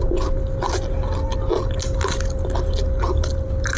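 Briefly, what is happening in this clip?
Close-up mouth sounds of someone chewing raw young jengkol, eaten skin-on with raw vegetables.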